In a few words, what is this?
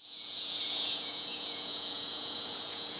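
crickets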